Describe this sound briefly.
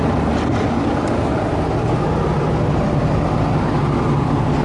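Heavy vehicle engine idling, a steady low drone, with a couple of faint knocks.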